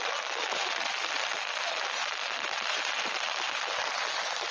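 Steady pattering of light rain, a dense crackling hiss of drops with no single loud event.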